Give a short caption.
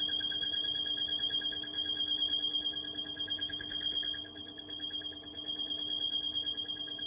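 Small metal lathe cutting a spinning metal motorcycle part.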